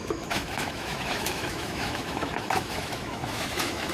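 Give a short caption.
Leaves and dry twigs rustling and crackling as a person pushes through dense brush and pulls at leafy branches.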